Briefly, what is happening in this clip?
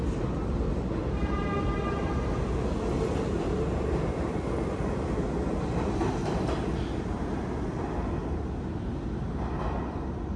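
New York City subway trains at an underground platform: a heavy, steady rumble and wheel clatter as a train pulls out.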